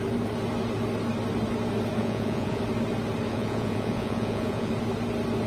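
Steady mechanical hum with an even hiss beneath it, unchanging throughout.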